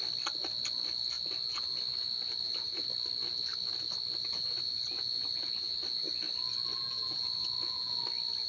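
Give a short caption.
Crickets trilling in a steady, unbroken high tone, with faint crunches and clicks of crisp puris being cracked open and eaten.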